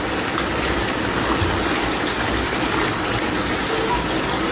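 Blended pepper and onion cooking in hot vegetable oil in a wok, a steady sizzle, with a few faint taps as blended tomatoes are scraped in from a glass bowl with a wooden spatula.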